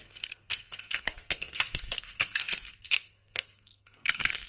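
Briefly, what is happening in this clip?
Plastic scale model airplanes cracking and crunching under the jute sole of an espadrille wedge sandal: dense runs of sharp snaps and crackles in bursts, with short pauses between.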